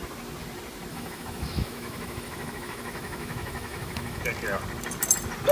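Near quiet: faint outdoor background with a low steady hum.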